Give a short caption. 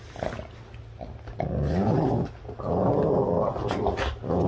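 Boston terriers play-growling during a tug of war over a rope toy, in several rasping bouts.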